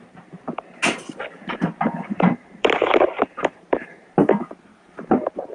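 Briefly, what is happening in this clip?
Irregular knocks and clatter of a plate and cutlery being set down on a table, with handling bumps in between.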